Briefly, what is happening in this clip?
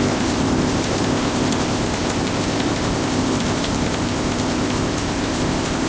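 Steady snowstorm ambience: an even rushing hiss with a deep undertone, sprinkled with faint scattered ticks.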